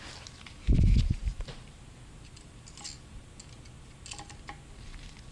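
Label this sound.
circlip pliers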